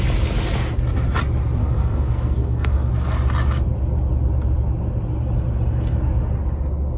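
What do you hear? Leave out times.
Steady low rumble of a car heard from inside its cabin, with irregular rustling and scraping as sneakers and a cardboard shoebox are handled.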